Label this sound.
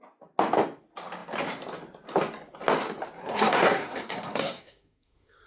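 hand tools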